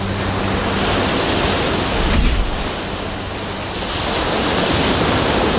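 Ocean surf washing onto a sandy beach, the wave noise swelling and easing, loudest about two and a half seconds in.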